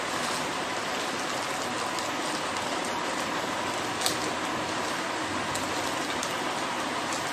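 A plastic courier mailer bag being handled and pulled open, giving a few faint crinkles and one sharp click about four seconds in, over a steady hiss.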